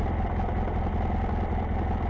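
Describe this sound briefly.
John Deere 318 lawn tractor's Onan two-cylinder air-cooled engine running.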